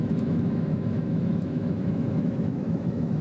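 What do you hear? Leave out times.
Boeing 737-700's CFM56 jet engines heard from inside the cabin over the wing.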